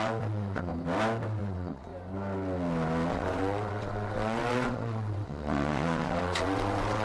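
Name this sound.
car engine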